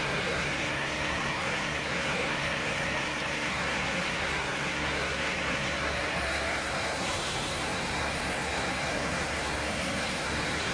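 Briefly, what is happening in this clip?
Fishing boat's inboard diesel engine running steadily, a loud, even drone heard close up inside the engine room.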